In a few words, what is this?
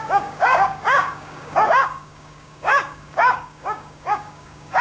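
dog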